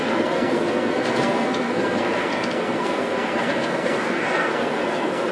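Steady in-cabin driving noise of an Audi A4 Avant TDI on the move: tyre and road rumble mixed with the diesel engine running at cruise, heard through a dash-mounted phone.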